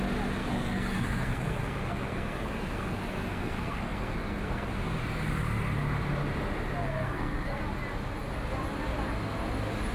內湖區紫陽里, Taipei City - walking on the Road
walking on the Road, Traffic Sound, Distance came the sound of fireworks
Please turn up the volume a little. Binaural recordings, Sony PCM D100+ Soundman OKM II
Neihu District, Taipei City, Taiwan, 12 April 2014, 21:35